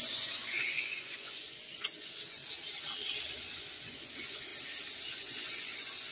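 Steak and pork sizzling in their fat on a hot porcelain-coated griddle of a Coleman 3 in 1 grill: a steady high hiss.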